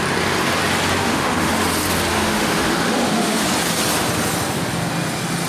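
Road traffic noise: a vehicle going by, its sound swelling and then slowly fading, over a steady low engine hum.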